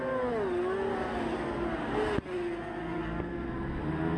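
Racing sport-bike engines running hard on the circuit. The engine note falls in pitch as bikes pass and ease off, breaks off abruptly about halfway through, then climbs again as another engine revs up. Wind buffets the microphone underneath.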